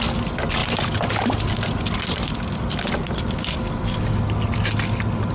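Scattered, irregular small clicks and knocks of gear being handled on a kayak while landing a fish, over a steady low hum.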